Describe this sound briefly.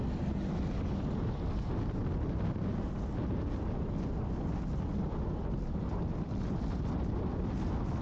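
Steady road and wind noise of a Chevrolet S10 pickup driving at speed, heard from inside the cab. The noise is heavy in the low range and unchanging, with no separate knocks or events.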